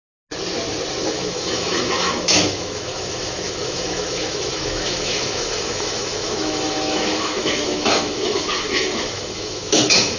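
Tomato-puree and spice masala sizzling steadily in a non-stick kadhai as it cooks down to dry off its water. A steel ladle clinks against the pan about two seconds in and a couple of times near the end.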